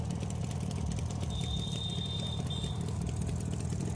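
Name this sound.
motorcycle engine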